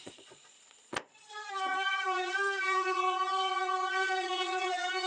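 Milwaukee M18 FUEL cordless compact router running at high speed, a steady high whine, rounding over the edges of wooden cabinet parts. It cuts out just after the start, there is a sharp click about a second in, and the router starts up again about one and a half seconds in.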